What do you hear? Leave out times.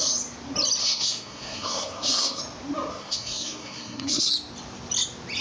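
A chorus of aviary birds, parrots among them, chirping and squawking without pause: many short high chirps overlap, with lower calls repeating underneath.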